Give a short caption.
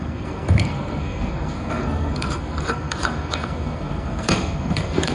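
Scattered clicks and metallic knocks of a stainless-steel pressure cooker's lid being unlatched at the handle and turned off the pot.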